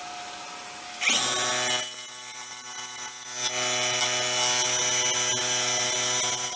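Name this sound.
wood lathe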